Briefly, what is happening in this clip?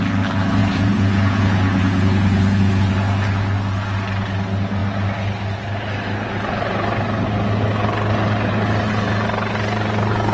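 Hughes 300 light helicopter hovering low and manoeuvring.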